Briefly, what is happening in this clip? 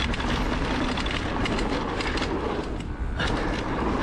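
Haibike AllMtn electric mountain bike ridden down a dirt flow trail: tyres rolling over the ground and the bike rattling and knocking over bumps.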